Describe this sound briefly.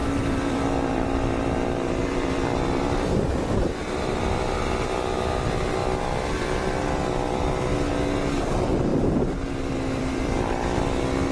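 Quad (ATV) engine running at a steady cruising speed as it is ridden down a dirt road, its pitch wavering a little with the throttle.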